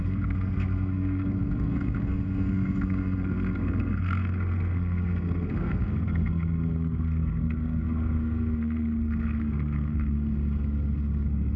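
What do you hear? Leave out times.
The UCAR race car's four-cylinder engine, heard on board, running at low revs on the cool-down lap, its pitch rising and falling a little with the throttle.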